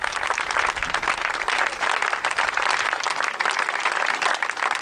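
Crowd applauding: many hands clapping at once in a dense, continuous patter.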